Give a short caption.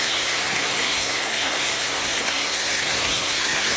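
HO scale model trains rolling along sectional track, a steady hiss of metal wheels on rail.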